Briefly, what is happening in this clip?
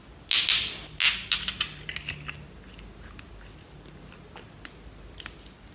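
Small plastic bottles and toy containers handled in the hands over a bowl of slime: a series of short plastic clicks and scrapes.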